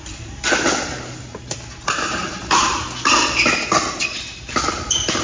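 A pickleball rally: paddles striking the hard plastic ball in a run of sharp pops about half a second to a second apart.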